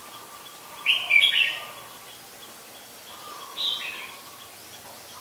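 Red-whiskered bulbul singing two short bursts of quick chirping notes, the first and louder about half a second in, a shorter one about three and a half seconds in.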